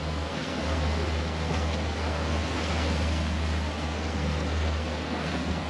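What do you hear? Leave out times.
Twin outboard motors running steadily with a low hum, under the rush of the boat's churning wake and wind on the microphone.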